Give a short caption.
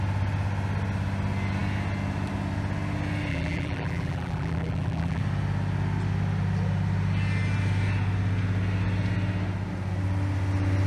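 Boat travel lift's engine running steadily as the hoist drives along with a sailboat in its slings.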